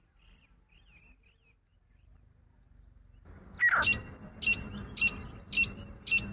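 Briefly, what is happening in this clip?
Grey francolin calling.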